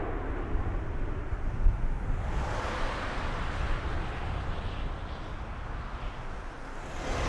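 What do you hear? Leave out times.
Jet engines of a wide-body airliner at takeoff thrust during a departure.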